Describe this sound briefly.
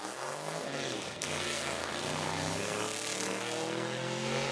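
Car burnouts: engines revving hard and tyres spinning and squealing, with a crowd's voices.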